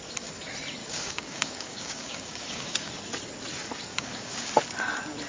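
Leaves rustling with a scatter of short sharp snaps as flower stems are picked by hand from a shrub. A steady high insect hum runs underneath, with two brief chirps.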